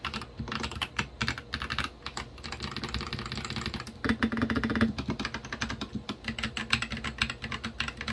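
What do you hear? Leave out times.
Fast, steady typing on a Royal Kludge RK98 mechanical keyboard fitted with pre-lubed Akko Lavender switches, foam dampeners and masking tape on the back of the board: a dense stream of key clacks.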